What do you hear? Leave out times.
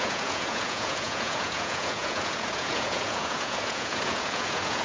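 Heavy hailstorm: countless hailstones pelting a pickup truck, plastic wheelie bins and the ground in a loud, steady, dense clatter.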